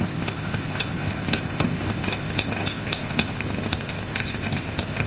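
Homemade flywheel machine running, driven by a small 12 V electric motor through its gears and crank linkage: a steady low hum with quick, uneven ticking from the moving parts.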